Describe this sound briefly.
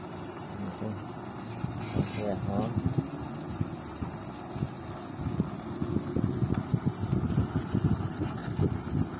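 A white ladle stirring chunks of beef and fresh dill in a nonstick electric pot, giving irregular soft knocks and wet scraping. A voice talks in the background.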